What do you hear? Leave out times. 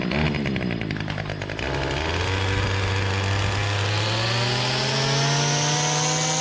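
Small four-stroke engine of a Toro edger (2 hp Suzuki) running.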